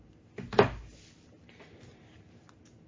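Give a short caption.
Trading cards and their packaging handled at a table.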